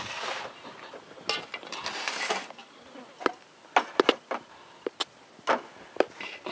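Damper dough being scraped out of a large stainless steel mixing bowl onto a floured metal bench: brushing and scraping at first, then a string of about nine sharp clinks and knocks of the metal bowl in the second half.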